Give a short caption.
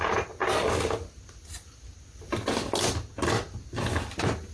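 Hands handling model crane parts and packaging in a styrofoam tray.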